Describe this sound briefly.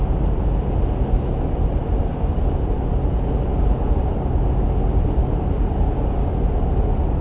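A car driving at a steady pace: an even low rumble of engine and tyre noise with no changes in pitch or speed.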